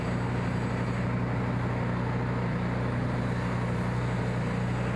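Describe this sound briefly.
Clove-flower threshing machine running steadily under power, a constant motor hum with the rushing, rattling noise of its threshing drum.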